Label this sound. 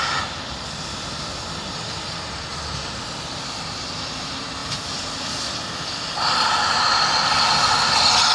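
steam locomotive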